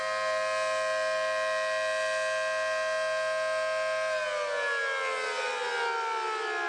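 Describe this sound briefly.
ACA Allertor 125 10/12-port rotating siren sounding the attack signal, loud.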